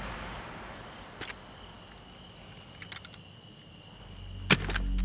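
Crickets chirping steadily in a quiet night ambience, with a few faint clicks and one sharp click near the end, as a low drone swells in.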